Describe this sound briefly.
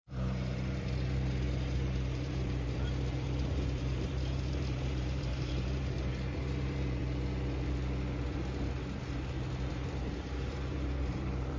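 Farm tractor engine running steadily at a constant low pitch while driving.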